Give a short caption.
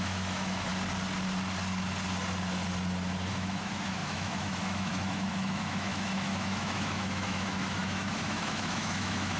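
Kubota DC70 combine harvester's diesel engine running steadily under load while it cuts rice: a loud, even drone.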